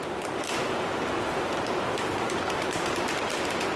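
Coconut milk powder poured from a plastic packet into a ceramic bowl: a steady hiss with many small crackles of the crinkling packet.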